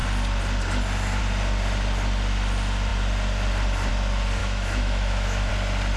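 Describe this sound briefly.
Takeuchi TB235-2 mini excavator's diesel engine running steadily with a deep hum.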